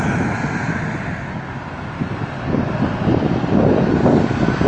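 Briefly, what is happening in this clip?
Twin-engine jet airliner passing low on landing approach.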